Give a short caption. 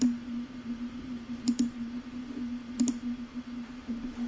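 Computer mouse clicking a few times, some clicks in quick pairs, over a steady low hum.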